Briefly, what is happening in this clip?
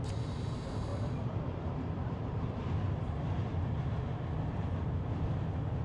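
Passenger train running along the track with a steady low rumble.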